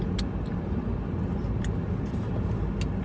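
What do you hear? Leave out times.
Steady low hum of a car idling, heard from inside the cabin, with a few faint clicks scattered through it.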